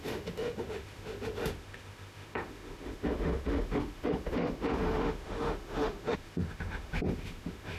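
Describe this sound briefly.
Knife paring the edge of a leather insole on a shoe last: repeated short scraping cuts.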